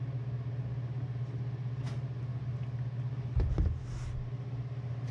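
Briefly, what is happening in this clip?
A steady low hum, with scattered clinks and knocks of hand tools and metal parts being handled under a car.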